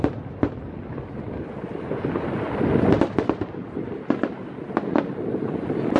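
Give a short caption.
Aerial firework shells bursting: about a dozen sharp bangs at uneven intervals, several coming in quick pairs.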